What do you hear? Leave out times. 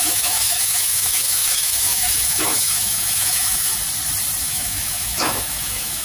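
Chopped onion and cumin seeds sizzling in hot oil in a non-stick kadhai, stirred with a silicone spatula that knocks and scrapes against the pan a few times.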